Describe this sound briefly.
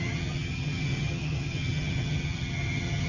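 Electric deep-drop fishing reel winding a fish up under load, its motor whine wavering slightly in pitch, over the steady low rumble of the boat's engines.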